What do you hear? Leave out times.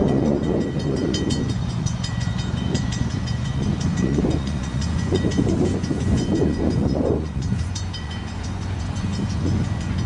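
1923 Montreal Locomotive Works 0-6-0 switcher steam locomotive working slowly, its exhaust chuffing in uneven surges that rise and fall. A fast, even metallic ringing runs high above it.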